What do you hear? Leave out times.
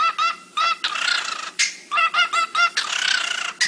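Cockatiel making dubstep-style noises: runs of rapid, stuttering pitched pulses like a wobble bass, broken by breathy hissing bursts and sharp clicks.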